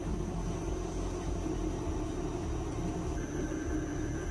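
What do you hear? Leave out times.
Metal lathe running and turning a metal shaft between chuck and live centre, the tool cutting steadily: a constant machine hum with a steady high whine.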